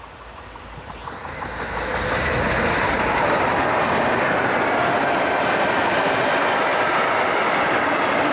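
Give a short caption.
Electric locomotive approaching and passing close by.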